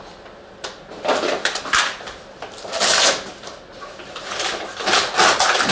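Rustling handling noise of a cricket bat being drawn out of its black bat cover, in several uneven bursts, with a light knock about one and a half seconds in.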